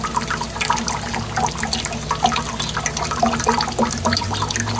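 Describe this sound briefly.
Hummingbird Playground garden fountain splashing: thin jets of water falling as a steady patter of drops and trickles into its basins, over a faint steady hum.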